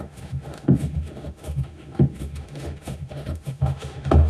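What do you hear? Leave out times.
Tapered body reamer being twisted by hand into a plastic RC truck body shell, scraping out a hole in short, repeated strokes.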